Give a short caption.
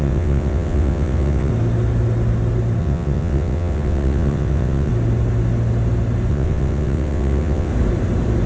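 Steady in-cabin drone of a Gulfstream IV-SP jet in cruise flight: a low, even hum with a few constant tones over a rush of airflow and engine noise.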